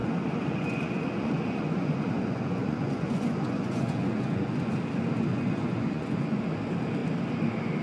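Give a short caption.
Steady running noise of an E7 series Shinkansen at speed, heard from inside the passenger cabin, with a few faint clicks.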